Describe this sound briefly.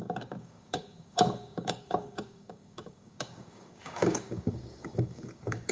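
Steel spanner and multi-grips working a stuck, WD-40-soaked nut on an electric motor's flywheel shaft.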